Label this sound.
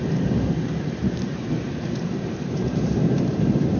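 thunder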